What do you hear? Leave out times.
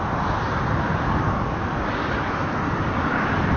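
Distant steam locomotive, 60163 Tornado, a three-cylinder Peppercorn A1 Pacific, working a train: a steady rushing exhaust with a low rumble that swells and eases.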